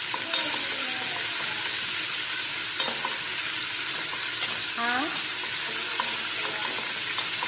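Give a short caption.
Chicken pieces and onions frying in a pot with a steady sizzle, stirred with a wooden spoon.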